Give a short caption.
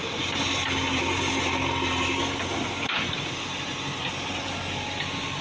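JCB 3DX backhoe loader's diesel engine running steadily as the backhoe bucket digs through earth and stones, its note changing now and then. A few sharp clanks and knocks of the bucket and boom break through.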